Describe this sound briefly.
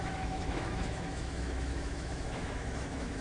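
Steel slag processing machinery running: a rod mill, rotary screen and magnetic separator. It makes a steady low rumble with a constant hum and a few scattered clanks of material.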